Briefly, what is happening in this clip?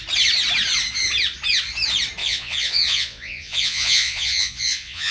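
Many caged parrots squawking and screeching at once in a near-continuous, high-pitched chorus.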